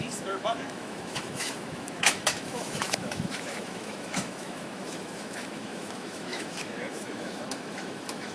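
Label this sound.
powered stretcher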